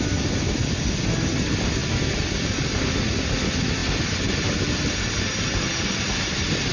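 Cordless drill running steadily with an 11 mm bit, drilling the head off the axle rivet in a pram's front wheel hub.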